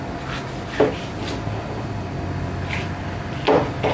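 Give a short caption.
Kitchen knife cutting the peel off a lemon on a cutting board, with a few short knocks of the blade against the board.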